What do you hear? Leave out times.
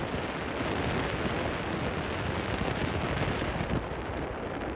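Wind blowing hard across the microphone on a moving ferry's open deck, a steady loud rush of noise.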